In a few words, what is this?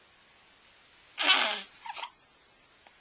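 baby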